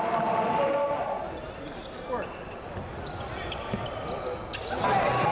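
Basketball game sounds on an indoor court: voices from the stands and court, loud at the start and again from about four and a half seconds in, with a basketball bouncing on the hardwood floor and a few short squeaks in the quieter stretch between.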